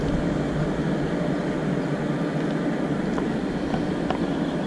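Steady background hum of city street traffic, without a break.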